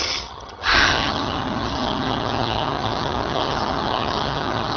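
A short sniff of breath in near the start; then, about a second in, steady outdoor background noise sets in suddenly, with birds chirping faintly through it.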